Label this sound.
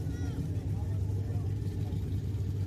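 car engine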